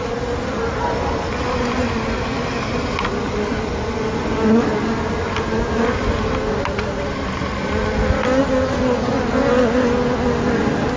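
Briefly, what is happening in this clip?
A freshly hived swarm of Japanese honeybees humming steadily inside the wooden hive box, a low even drone broken by a few short sharp clicks.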